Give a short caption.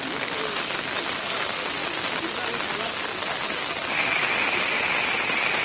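Steady rain hiss with faint voices in the background.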